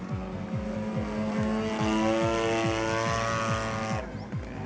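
Radio-controlled model airplane's engine running in flight with a steady whine, growing louder through the middle and then fading near the end as its pitch bends.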